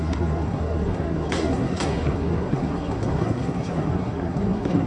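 An engine running steadily at idle, a low even rumble, with two sharp clicks about one and a half and two seconds in.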